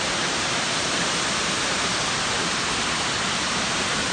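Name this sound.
river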